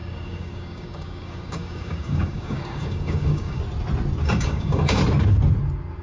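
Modernized elevator's car doors sliding open and closing again, with a loud clunk about five seconds in as they shut, over the car's steady low hum.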